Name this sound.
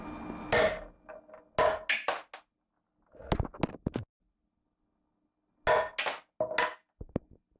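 hammer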